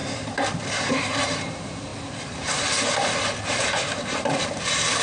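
Hard plastic parts of a small RC truck being handled: about five sharp clicks and knocks spread out, with light rattling and rustling between them.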